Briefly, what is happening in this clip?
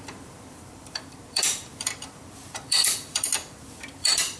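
A metal wrench clicks against a bolt and the engine's metal in short, irregular taps as a tight bolt on a Harley-Davidson engine is worked loose a bit at a time.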